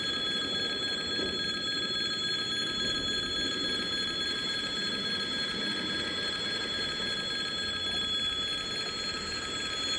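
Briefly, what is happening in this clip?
Railway level-crossing warning bell ringing continuously with a steady metallic tone, over the low rumble of freight container wagons rolling slowly past.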